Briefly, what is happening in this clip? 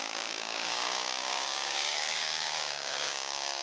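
Several racing quad ATV engines running together, their pitch rising and falling as the riders work the throttle lap after lap.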